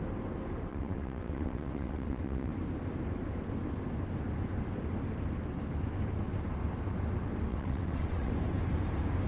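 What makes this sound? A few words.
freight train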